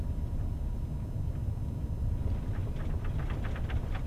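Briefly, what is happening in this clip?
Road train driving on an unsealed gravel road: a steady low rumble of engine and tyres.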